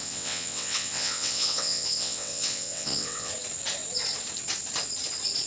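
Insects chirping in the background, short high chirps repeating every second or so over a steady high hum, with a couple of light clicks from a screwdriver working on a circuit board.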